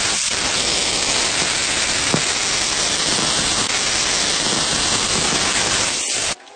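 MIG welding arc crackling and hissing steadily while a straight bead is run without weaving. It starts with a sharp snap as the arc strikes and cuts off suddenly about six seconds in.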